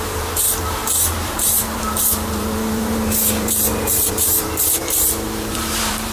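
Aerosol spray-paint can hissing in about ten short bursts, each a fraction of a second: four spaced about half a second apart, then after a short pause a quicker run of six.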